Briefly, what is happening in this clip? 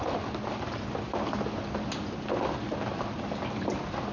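Light rain falling on wet paving and plants: a steady soft hiss with single drops tapping and dripping sharply at irregular moments.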